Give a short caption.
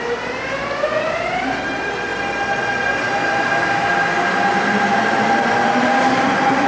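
MTR Tung Chung line A-Train electric multiple unit pulling out and accelerating.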